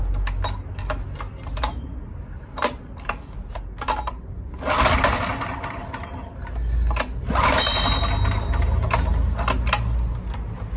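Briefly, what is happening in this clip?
Honda EX1000 generator's recoil starter rope pulled again and again, several pulls with clicks between them, the engine turning over without catching.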